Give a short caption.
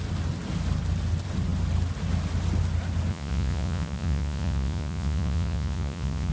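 A boat under way: a steady low rumble from the engine, mixed with water rushing in the wake and wind buffeting the phone's microphone.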